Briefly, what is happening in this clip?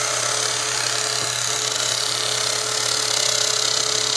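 Laser engraver marking a steel 1911 pistol slide: a steady high hiss and buzz from the beam working the metal over the machine's constant low hum.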